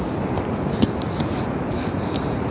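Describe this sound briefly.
Steady rumble of ocean surf and wind on the beach, with a few sharp clicks from the phone being handled.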